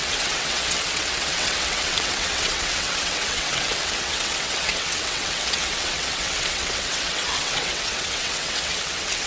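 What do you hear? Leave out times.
Rain-sound track: a steady, even hiss of rain with faint scattered drop ticks, growing slowly a little quieter.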